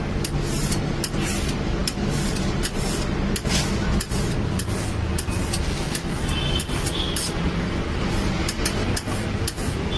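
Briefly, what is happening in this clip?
Betel (paan) leaf being chopped with a serrated knife against a hard cutting surface.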